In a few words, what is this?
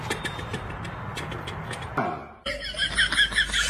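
laughter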